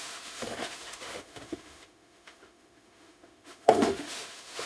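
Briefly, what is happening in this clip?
Clear plastic bag and wrapping crinkling as a mask is pulled out of a cardboard box and unwrapped.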